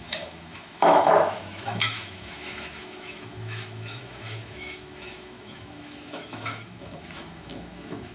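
Kitchenware knocking on a table while a ceramic soufflé dish is floured: a sharp clatter about half a second in, another knock about one and a half seconds in, then a few soft taps.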